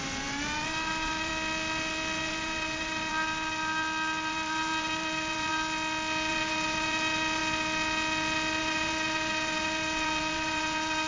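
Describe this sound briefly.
Electric motor and propeller of an AXN Floater RC foam plane whining steadily in flight, with a rushing noise underneath.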